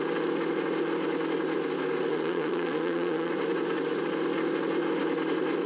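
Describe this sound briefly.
Traxxas Slash On Board Audio speaker playing a simulated engine sound: it starts up suddenly, runs steadily, and revs up and back down several times.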